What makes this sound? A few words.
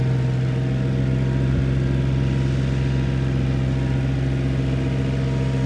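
tractor engine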